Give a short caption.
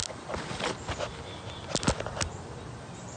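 Handling noise from the camera being moved and set down on pavement.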